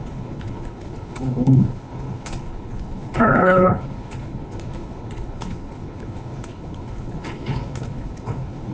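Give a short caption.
Irregular light clicks and taps of small computer parts being handled during a desktop PC build.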